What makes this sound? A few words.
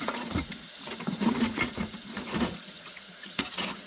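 kitchen faucet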